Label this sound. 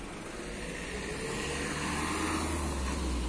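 bus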